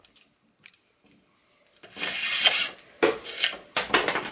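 Metal scraping and rubbing at a Shimano 105 rear derailleur's cable clamp as the old shift-cable remnant is worked loose and pulled out: a longer scrape about two seconds in, then a few shorter ones.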